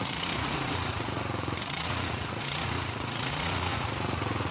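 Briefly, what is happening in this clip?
Go-kart's small engine running cold, its muffler clearing out melted snow and water.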